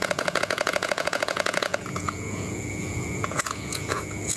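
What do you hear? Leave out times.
A cardboard soap box being handled and opened.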